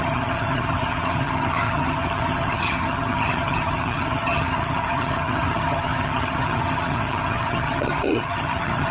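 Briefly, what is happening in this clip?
Steady electrical hum of a kitchen vent fan in an over-the-range microwave. A few light clicks and knocks from handling a packet and cookware break in.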